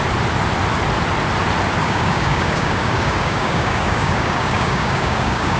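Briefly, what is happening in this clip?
Small river flowing, a steady rush of turbulent water over its bed.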